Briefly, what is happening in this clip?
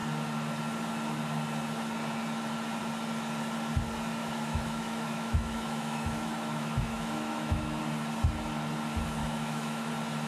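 Electric random orbital sander with a dust-extractor hose attached, running steadily as it sands a wooden floor transition strip.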